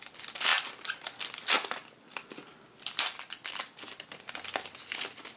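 Silver foil trading-card pack wrappers being torn and crumpled by hand: an irregular run of sharp crinkles, loudest about a half and one and a half seconds in, thinning out towards the end.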